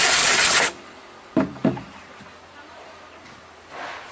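Stiff plastic hand brush scrubbing a wet screen-printing mesh, working ghost-image remover and ink wash into it, which stops about a second in. Two short knocks follow half a second later.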